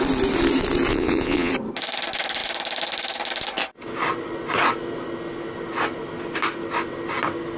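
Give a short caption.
Steel pieces clinking and knocking together in a metalworking shop, in scattered single knocks.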